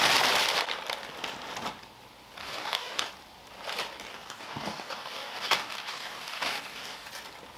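Crumpled kraft packing paper crinkling and crunching as it is pulled out of a cardboard box. The crinkling is loudest in the first second, then comes in short rustles with a few sharp clicks.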